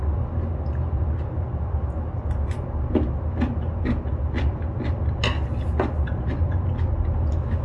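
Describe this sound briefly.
Light clicks and clinks of metal chopsticks and a spoon against dishes while eating, scattered and irregular.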